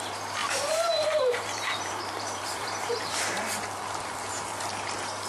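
Four-week-old Dalmatian puppies whining: a short high whine near the start and a longer one about half a second in that rises and then falls in pitch.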